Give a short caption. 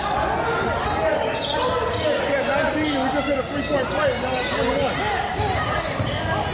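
A basketball being dribbled on a hardwood gym floor in play, short repeated bounces throughout, with voices calling from the sidelines over it.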